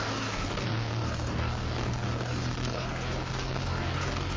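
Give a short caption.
BMW R1200GS boxer-twin engine running steadily at road speed, with heavy wind rush over the microphone.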